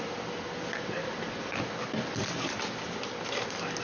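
Trading cards and clear plastic card holders being handled, with scattered light clicks and short rustles.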